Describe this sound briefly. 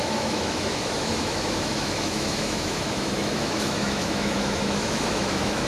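Road traffic on a wet road: car and truck engines running and tyre noise, with a car horn tooting and voices in the later part.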